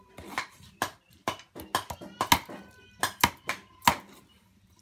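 Steel meat cleaver chopping raw meat on a round wooden chopping block: a run of sharp chops, two or three a second, with a short pause near the end before one more chop.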